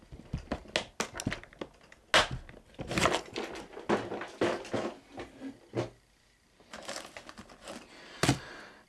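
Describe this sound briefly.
Clear plastic tackle box being handled: the lid shut, latches clicked and the box lifted away, giving a run of plastic clicks, knocks and rustles.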